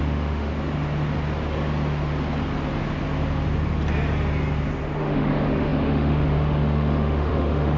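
MB Trac 1600 tractor's six-cylinder diesel engine running steadily under way, heard from inside the cab with the roof hatch open.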